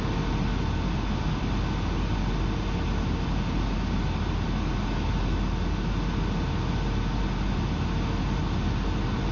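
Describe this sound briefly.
Steady cabin noise inside a Boeing 757-300 airliner on approach: a deep rumble of the engines and airflow, with a few faint steady hums on top.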